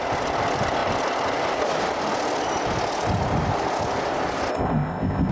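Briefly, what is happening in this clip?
A train moving through the station, its wheels rumbling and clattering on the rails.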